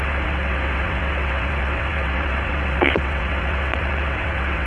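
Steady hum and hiss of the Apollo 15 air-to-ground radio recording between transmissions, with a pair of sharp clicks about three seconds in and a smaller click a second later.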